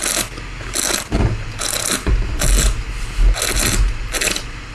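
A wine taster drawing air through a mouthful of red wine and swishing it around, making a series of about six short slurping hisses, roughly one a second.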